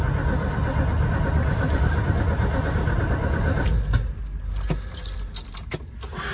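Triumph Stag's V8 cold-cranking on the starter motor for about four seconds on choke without catching, keys jangling; the cranking stops suddenly, followed by a few clicks.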